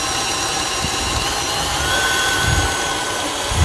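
Electric stand mixer running steadily, beating royal icing.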